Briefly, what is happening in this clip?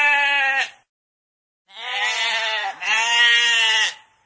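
Sheep bleating.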